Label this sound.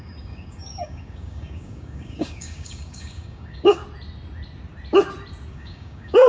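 dog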